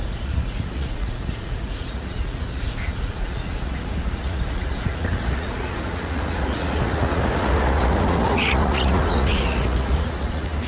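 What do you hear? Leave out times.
European starlings calling while they feed: many short chirps and clicks scattered throughout.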